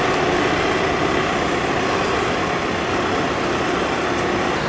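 Steady noise of street traffic, a vehicle engine running close by, with no single distinct event.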